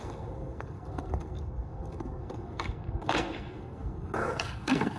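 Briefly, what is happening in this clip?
Skateboard wheels rolling on concrete, with sharp clacks of the board popping and landing.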